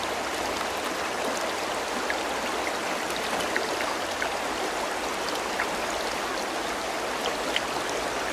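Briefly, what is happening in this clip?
Shallow mountain river running, a steady rush of current over stones, with a few faint ticks scattered through it.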